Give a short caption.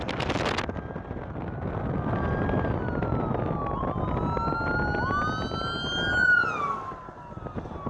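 Emergency vehicle siren wailing, its pitch gliding up and down.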